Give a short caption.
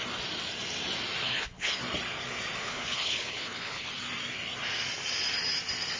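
Numatic Henry Xtra canister vacuum cleaner running, its hose nozzle sucking small debris off a carpet.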